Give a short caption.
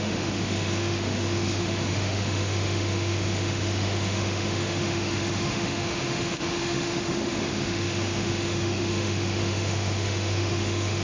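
Biesse Rover C 6.50 CNC machining centre running: a steady whine from its router spindle over a constant machine hum and noise.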